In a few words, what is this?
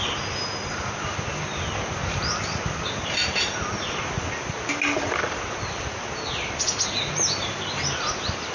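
birds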